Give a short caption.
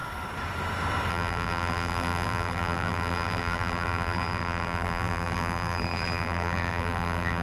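Passenger train cars rolling slowly on the rails.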